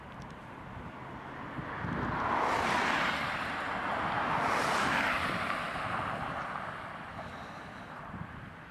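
A car passing close by and driving away, its tyre and engine noise swelling to a peak and then fading as it recedes.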